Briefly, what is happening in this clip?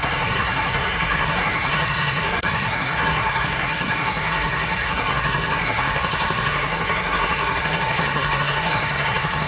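An engine running steadily at constant speed, a drone that holds the same pitch and level throughout.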